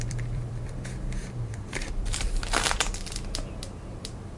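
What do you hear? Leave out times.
Soft clicks and short rustles of a trading card being slid into a clear plastic card holder and handled.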